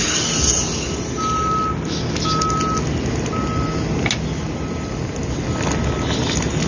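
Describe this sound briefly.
Hose water rinsing the dirty evaporator coil of an old Carrier rooftop package unit, with the rinse water pouring out of the unit and splashing onto the wet roof: a steady hiss and splash.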